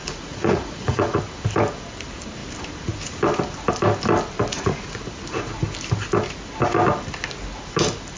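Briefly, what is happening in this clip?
Silicone spatula stirring a thick yogurt-and-spice marinade in a bowl.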